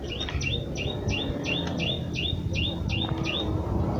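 A small bird chirping a rapid run of identical short high notes, about three or four a second, breaking off briefly near the end and starting again, over low handling noise of the kick-start parts being worked by hand.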